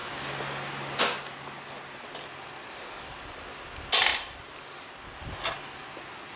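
Sharp clanks and knocks of a cordless drill and bolts being handled against a Polaris RZR's frame while the bed is bolted on. The two loudest strikes come about one and four seconds in, with a few lighter taps between them.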